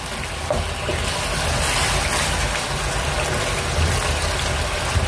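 Diced potatoes simmering in a little spiced water in a kadai while a wooden spatula stirs through them, with a light knock of the spatula about a second in.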